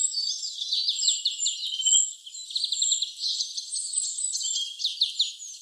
sound of a winter forest in Scotland, birds tress nature sounds
birds, ambient, nature, forest, birdsong, background, ambience, bird, field-recording